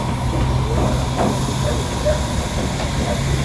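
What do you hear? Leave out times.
Distant Airbus A319 jet engines idling: a steady low rumble under a continuous hiss, with a few faint short sounds on top.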